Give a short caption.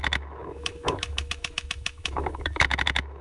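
Paintball markers firing in rapid strings of shots, with brief lulls between volleys, over a steady low rumble.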